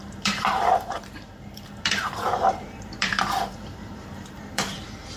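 Silicone spatula stirring thick coconut-milk stew with chunks of banana and root crops in a pot, with scattered sharp clicks and knocks of the spatula and pot and short wet scraping sounds between them. A steady low hum runs underneath.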